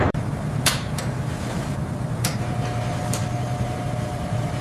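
A steady low machine hum with four sharp clicks in the first three and a half seconds, the first the loudest. A faint steady high tone comes in after the third click.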